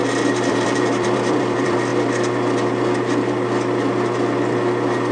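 Drill press running steadily, its freshly resharpened twist bit cutting a bolt hole through a metal block and throwing curly chips. There is a steady motor hum throughout.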